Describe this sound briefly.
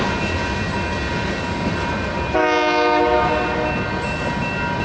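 Union Pacific freight train passing a grade crossing: the locomotive horn sounds long, long, short, long, the standard grade-crossing signal.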